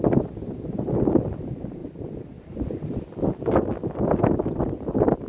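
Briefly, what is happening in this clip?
Wind buffeting the microphone in uneven gusts, a rough low rumble that swells and dips.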